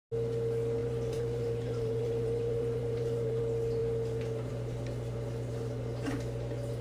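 A steady hum with a higher steady tone over it, cutting in abruptly just after a moment of silence; the higher tone fades about four and a half seconds in, and a single sharp click comes near the end.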